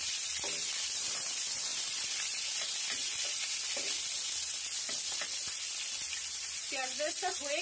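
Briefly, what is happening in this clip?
Sliced onions sizzling in hot oil in a nonstick frying pan: a loud, steady hiss that eases gradually as they fry.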